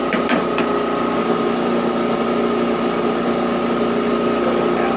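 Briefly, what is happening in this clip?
Balzers HLT-160 dry helium leak detector running through its internal leak calibration: its Edwards ESDP-30 dry scroll pump and vacuum system give a steady hum with a steady high tone.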